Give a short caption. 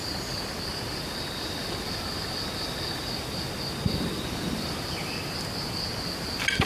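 Bursts of wing flapping from a wounded, shot junglefowl.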